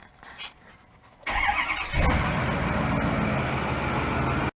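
A Ford F-450 truck's engine is cranked and fires about one and a half seconds in, then settles into a steady idle.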